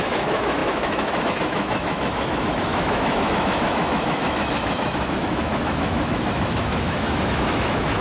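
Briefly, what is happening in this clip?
A train going by close up: the loud, steady noise of its cars rolling on the rails.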